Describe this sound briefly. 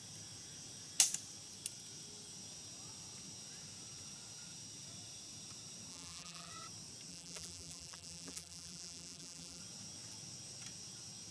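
A steady, high insect chorus, with scattered sharp knocks and taps as bamboo poles are handled and set on a pole frame.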